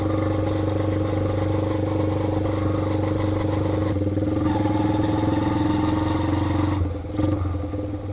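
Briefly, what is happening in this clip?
Kawasaki KZ200 (Binter Merzy) single-cylinder four-stroke engine running while the chopper is ridden.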